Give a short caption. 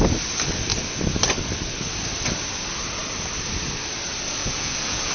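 Storm wind gusting and buffeting the microphone over a steady hiss of heavy rain.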